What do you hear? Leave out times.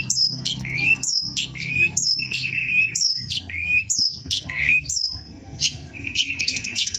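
Caged songbird singing a fast, varied run of chirps and whistles.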